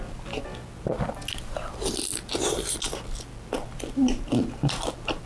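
Close-miked eating: crisp, crunchy bites into a fried piece of food and the chewing that follows, with many short sharp crackles.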